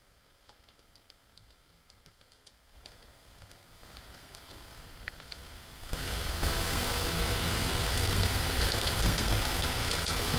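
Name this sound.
computer keyboard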